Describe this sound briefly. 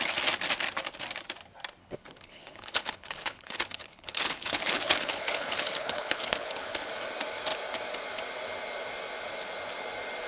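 Thin plastic bags crinkling and rustling in loud irregular bursts as a cat thrashes and pounces in them.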